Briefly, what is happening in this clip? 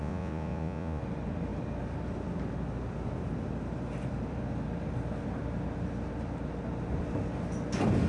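Odakyu 3000 series electric train running at speed, with a steady rumble of wheels and motors.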